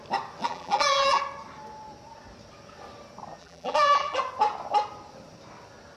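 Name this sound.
chicken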